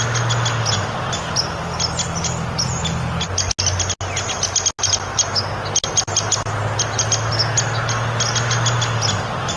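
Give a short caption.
Small birds chirping in quick, high, short notes.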